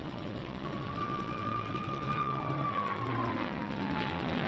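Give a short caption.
P-51D Mustang's Packard Merlin V-12 engine and propeller flying past overhead.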